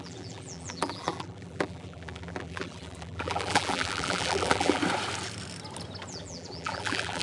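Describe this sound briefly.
Hooked muskie thrashing at the surface beside a kayak.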